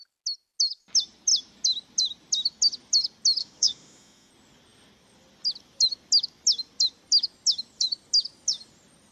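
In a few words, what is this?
stream, bird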